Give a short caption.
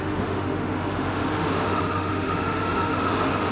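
Off-road 4x4 engine working under load as the vehicle crawls up a steep sand bank.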